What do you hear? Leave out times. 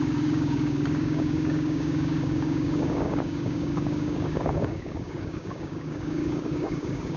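Motorcycle engine running steadily under way.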